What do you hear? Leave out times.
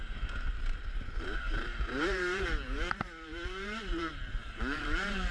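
250 motocross bike engine at racing speed.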